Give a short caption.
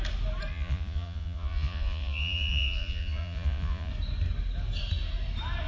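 Indoor volleyball play on a hardwood gym floor: sharp thumps of the ball being hit and landing, brief high squeaks of sneakers on the court, and players' voices calling out over the low hum of a large hall.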